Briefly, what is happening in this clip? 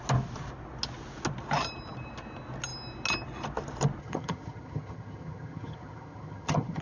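Clicks and knocks of a crank removal tool and fingers working a car door's manual window crank handle off its shaft, with a few short metallic pings from the crank's metal retaining clip.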